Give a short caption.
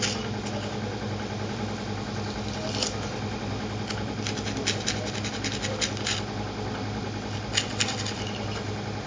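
A comb's tip and fingertips picking apart cornrows in natural hair.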